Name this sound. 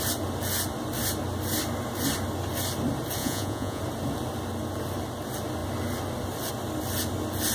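safety razor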